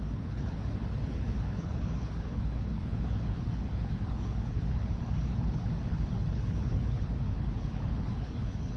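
Steady low rumble of a diesel locomotive moving slowly up the platform track toward the train it will couple to.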